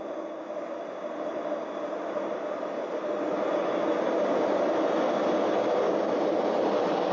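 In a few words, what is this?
train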